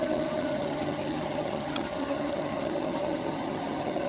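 G-gauge model train running on its garden track, its motor and gears giving a steady whine over rolling-wheel noise.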